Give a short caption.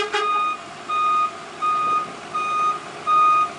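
MOL CY FM250 terminal tractor's reversing alarm beeping at an even pace in two runs, over its diesel engine running.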